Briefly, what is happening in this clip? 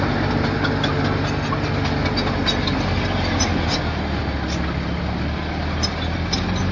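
Heavy construction machine's engine running steadily.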